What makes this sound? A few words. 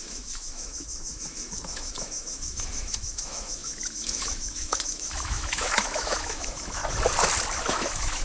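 water splashing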